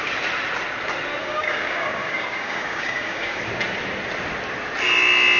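Ice rink ambience during a youth hockey game: a steady wash of noise with distant voices and a few light stick clicks. About four and a half seconds in, the rink's buzzer starts, a loud steady tone.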